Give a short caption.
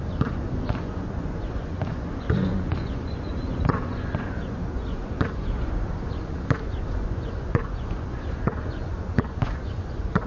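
Basketball bouncing on an outdoor hard court.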